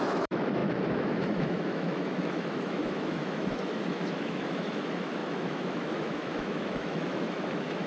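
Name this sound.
ambient noise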